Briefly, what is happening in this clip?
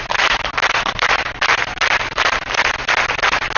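Black plastic wrapper crinkling and crackling as hands work it open to pull out an encased card, a fast, irregular run of crackles.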